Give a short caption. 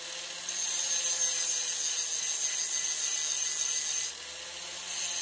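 Corded angle grinder sharpening the steel teeth of a hedge trimmer blade.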